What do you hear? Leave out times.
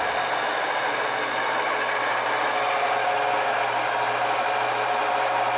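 Homemade milling machine's motor and gearhead running, a steady whir with a faint steady tone over it.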